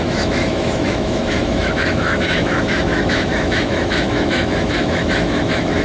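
A husky panting rapidly close to the microphone, about five breaths a second.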